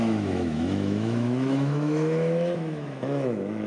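Triumph Spitfire Mk III's four-cylinder engine being driven hard: the revs dip briefly, climb steadily for about two seconds, then fall away. About three seconds in there is a quick rise and drop, and then the revs climb slowly again.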